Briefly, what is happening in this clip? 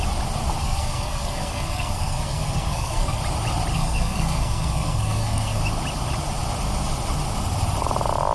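Atlantic puffin calls.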